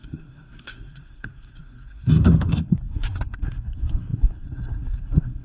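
Underwater noise heard through a diver's camera housing: scattered sharp clicks and knocks, then a loud rushing burst about two seconds in. After the burst a denser low rumble of water and movement continues, dotted with more clicks.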